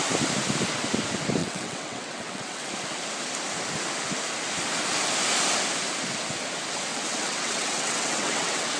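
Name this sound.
sea waves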